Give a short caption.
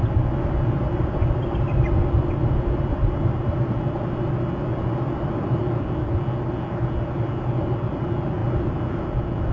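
Steady low outdoor rumble picked up by the camera microphone.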